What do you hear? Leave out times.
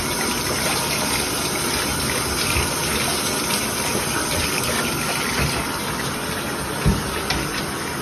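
Bathtub faucet running, water pouring from the spout into the tub in a steady gush.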